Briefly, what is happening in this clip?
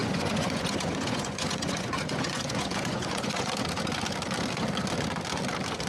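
Hard plastic wheels of a ride-on toy tractor rolling over a gritty paved path: a steady, dense crackle.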